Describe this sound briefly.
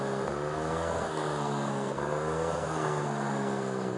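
Yamaha NMAX 155 scooter's single-cylinder engine revved repeatedly through an SKR standard-look racing muffler with a newly fitted insert, giving a quiet, mellow exhaust note.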